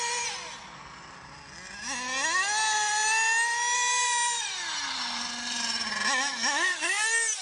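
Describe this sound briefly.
1:8 scale Carson Specter RC car's nitro engine revving hard with a high-pitched whine.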